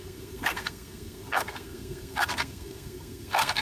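A wooden match scraped against the striker strip of a matchbox four times in a row, each a short scratch a little under a second apart, without lighting.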